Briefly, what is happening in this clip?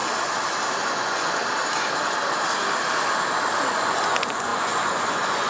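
Running sounds from a sound-equipped HO-scale model steam locomotive's speaker, over the steady noise of a busy exhibition hall.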